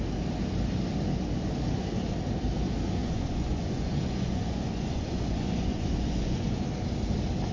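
Steady background hiss and low rumble, even throughout with no distinct events.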